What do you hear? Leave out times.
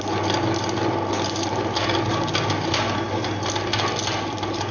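Electric meat grinder running with a steady motor hum while its auger crushes hard candies, giving dense crunching and cracking.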